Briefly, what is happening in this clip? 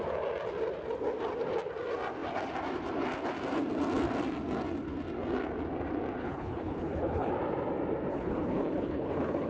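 Twin F100 turbofan engines of a JASDF F-15J fighter at high power with afterburners lit during an aerobatic manoeuvre: a loud, continuous jet roar that rises and falls a little as the jet turns.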